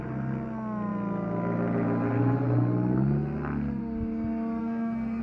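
Engine of a Whiplash V2 RC helicopter, a Hanson 300 with a Zimmerman muffler, running hard in flight. Its pitch rises and falls as the helicopter manoeuvres, with a marked shift about three and a half seconds in.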